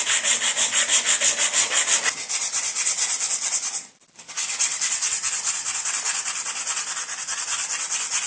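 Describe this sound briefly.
Sandpaper rubbing back and forth over the wooden handle of a hacksaw in quick, even strokes, sanding the wood.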